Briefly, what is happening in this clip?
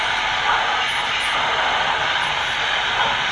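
Instant Pot pressure cooker's release valve venting steam in a steady hiss during a quick release, the pressure being dumped from the pot.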